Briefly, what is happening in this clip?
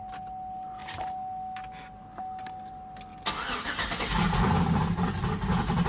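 Chevrolet Silverado's twin-turbo 5.3-litre V8 being started from inside the cab: a steady high tone and a few clicks as the key is switched on.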